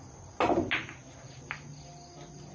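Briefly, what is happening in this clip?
Pool cue and balls during a shot.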